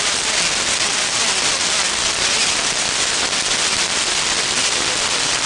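Steady hiss and crackle of radio static on the 11-metre CB band, coming through an SDR receiver's audio between transmissions. It gives way to speech just before the end.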